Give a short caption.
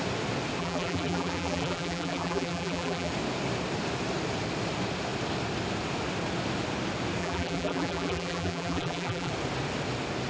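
Heavy rain running off the edge of a corrugated roof, water pouring down in a row of streams; a steady, even rushing with no breaks.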